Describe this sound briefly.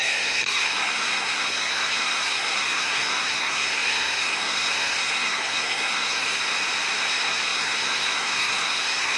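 Jet turbine running steadily: a high-pitched whine of several steady tones over a constant rush.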